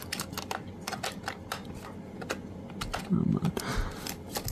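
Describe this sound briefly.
Scattered light clicks and taps, irregular and soft, as wires are handled and fastened under the screw terminals of a Western Electric 2831 telephone's terminal board.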